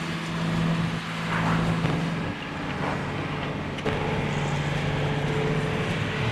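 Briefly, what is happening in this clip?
An engine running with a steady drone that steps down slightly in pitch a few times, over a broad wash of noise.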